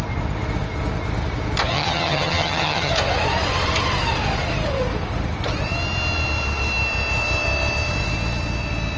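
Tow truck engine running steadily with a low rumble under load. From about one and a half seconds in, a mechanical whine rises and falls several times. From about five and a half seconds in, steady high-pitched whining tones take over, with a thin squeal wavering above them.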